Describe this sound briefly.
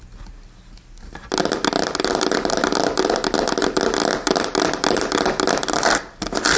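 Long fingernails fast scratching and tapping on a crocodile-embossed leather box, in quick runs of strokes.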